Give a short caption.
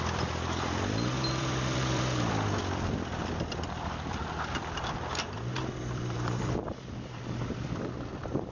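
Caterpillar 301.5 mini excavator's diesel engine running as the machine slews and works its boom and bucket.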